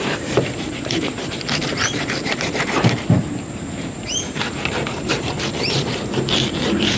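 A knife cutting fillets off a dart fish, making irregular short scrapes and clicks as the blade works along the body. Short rising chirps come now and then in the background.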